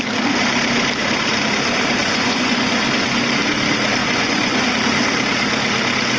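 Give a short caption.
Boat engine idling steadily under a constant hiss.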